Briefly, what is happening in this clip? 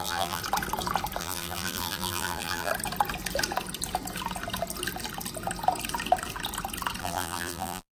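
Sous vide immersion circulator churning its water bath: a steady bubbling, gurgling patter of moving water.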